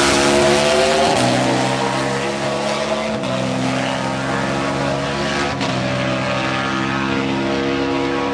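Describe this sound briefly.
Harley-Davidson Destroyer drag bike and a car idling at a drag-strip starting line.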